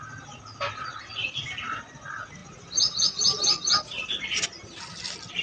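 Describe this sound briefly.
Small birds chirping faintly.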